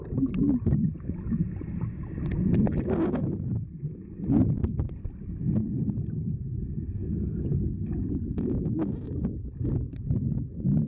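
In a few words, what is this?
water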